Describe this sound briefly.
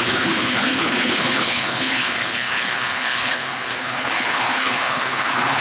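A pack of Honda Odyssey and Pilot off-road buggies racing on a dirt track, several engines running together.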